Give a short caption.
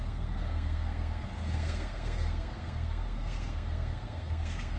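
Pacer train's diesel engine running in a steady low rumble.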